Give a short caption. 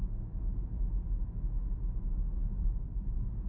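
Steady low road and tyre rumble heard inside the cabin of an electric Tesla cruising on city streets at about 30 to 35 mph.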